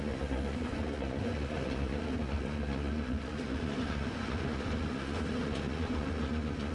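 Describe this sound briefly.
Metre-gauge train of the Mesolcina railway running, heard from its rear cab: a steady rumble and hum of wheels on rail.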